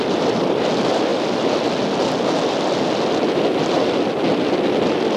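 Strong wind buffeting the microphone over choppy surf, a steady rushing noise with small waves breaking close by.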